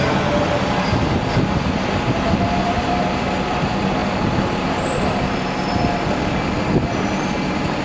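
Manchester Metrolink Bombardier M5000 street tram running along its street track and drawing away, over steady city-street traffic noise.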